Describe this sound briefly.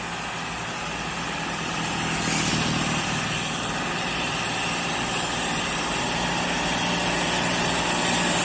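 Truck engine pulling up a hill, steady and growing louder as it comes past.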